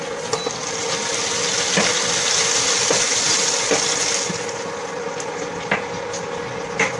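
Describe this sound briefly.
Onion, garlic and tomatoes sizzling in oil in a stainless steel pot while a wooden spoon stirs them, scraping and knocking sharply against the pan. The sizzle swells in three stretches and dies back between them, over a faint steady hum.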